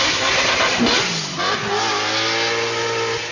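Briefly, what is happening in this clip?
Race car engine running hard at high revs.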